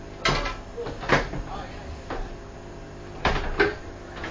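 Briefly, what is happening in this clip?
A sliding glass door panel being handled and fitted into its frame: a string of about seven sharp knocks and clatters, irregularly spaced.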